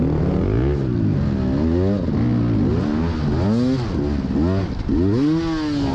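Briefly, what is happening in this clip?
Enduro dirt bike engine heard from on board, revving up and down again and again as the throttle is worked through rough ground.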